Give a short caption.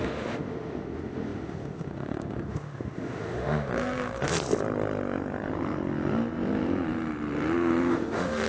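Four-stroke motocross bike engine revving hard and backing off through the turns, its pitch climbing and dropping again and again, with wind buffeting the microphone.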